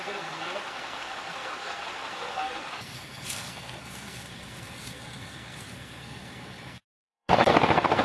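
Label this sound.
helicopter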